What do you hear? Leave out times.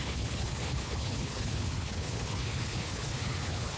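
Steady rushing and splashing of a small artificial waterfall pouring into a rock pond.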